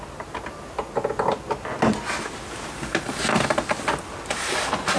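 Handling noises of a hinged wooden table folded up against the van's wall, with its cord and carabiner being fastened to a ceiling hook: scattered sharp clicks and knocks, the loudest about two seconds in, then rustling near the end.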